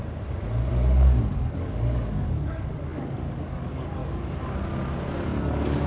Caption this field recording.
Occasional tourists passing by. A car driver is trying several times to get into the small parking space. The owners of the small shops across the street are talking to each other. Recorded in Mid/Side Technique . With NTG3 as mid and AKG CK94 as figure 8 microphones. The Mics where placed in a Rode Blimp and handheld.